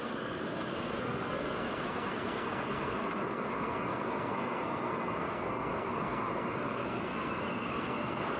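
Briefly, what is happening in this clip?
Kerosene pressure stove burner running.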